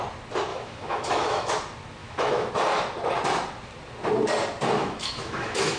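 Metal tool chest drawers sliding open and shut, with tools clattering and clunking inside as they are rummaged through, a string of short rattles and knocks.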